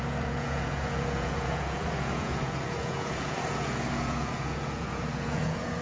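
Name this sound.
skid-steer loader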